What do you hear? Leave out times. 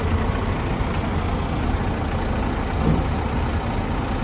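Fire engine's diesel engine idling steadily.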